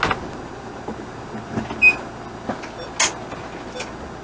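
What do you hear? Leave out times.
Camper van cab with the engine running faintly as the van starts to creep forward. A few sharp clicks and knocks stand out.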